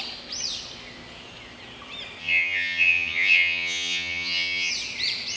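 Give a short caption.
Songbirds chirping and singing in quick, high, repeated phrases.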